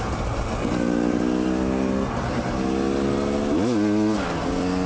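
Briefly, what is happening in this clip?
Dirt bike engine running under way, its revs rising and falling as the rider works the throttle and gears.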